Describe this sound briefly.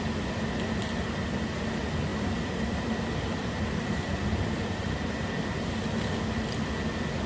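Steady air-conditioning noise: a low hum and even hiss with a thin, faint high whine, broken by a few faint clicks.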